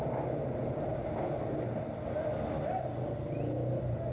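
Motorcycle engines running inside a parking garage.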